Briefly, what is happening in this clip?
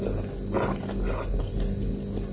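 Close-up mouth sounds of eating shrimp and rice by hand: chewing, lip smacks and small clicks at irregular moments, over a faint steady hum.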